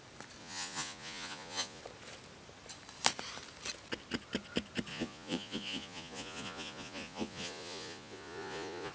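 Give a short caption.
Digging a narrow hole in hard, dry dirt: scattered scrapes and knocks.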